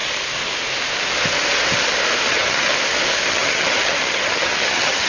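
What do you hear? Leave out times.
Chicken and potato slices sizzling loudly on a hot griddle plate.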